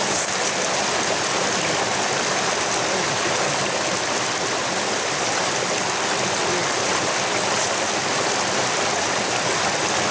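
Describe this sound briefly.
Mountain stream rushing over rocks and a small cascade: a loud, steady water noise.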